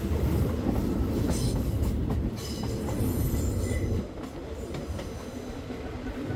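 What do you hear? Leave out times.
Passenger carriage of a Thai ordinary train running on the rails, heard through an open window.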